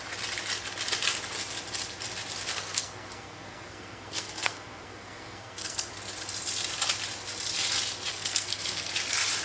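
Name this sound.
plastic sheet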